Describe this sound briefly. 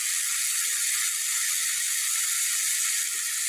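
Hot oil sizzling steadily around a whole chicken deep-frying in a pot, with a constant fine crackle.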